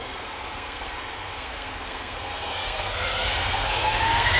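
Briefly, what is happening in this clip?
Jet airliner's engines spooling up to high thrust.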